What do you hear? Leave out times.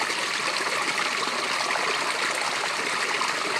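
Water of a small natural waterfall (cascade) falling and splashing steadily, an even hiss with no breaks or changes.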